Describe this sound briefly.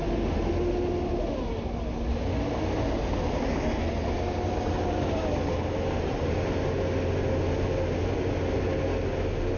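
Heavy earthmoving machinery running continuously under load: a steady deep engine drone with a tone that repeatedly rises and falls, and a thin high whine on top.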